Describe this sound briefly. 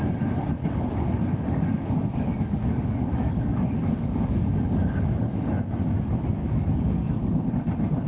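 Coaches of a passing Indian Railways express train going by at speed: a steady, loud rumble from the wheels and bogies with a continual clatter over the rail joints.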